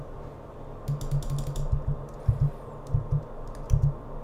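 Clicks of a computer keyboard and mouse being worked at a desk: a quick run of clicks about half a second in, then scattered single clicks, over a low steady hum.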